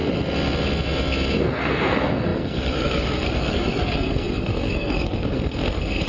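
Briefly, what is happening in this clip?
Falcon XP ultralight's engine and propeller running steadily, heard from the open cockpit with wind rushing over the microphone during the landing approach.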